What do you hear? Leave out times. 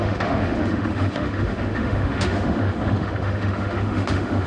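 Concrete mixer running with a steady low drone, with a few sharp knocks over it.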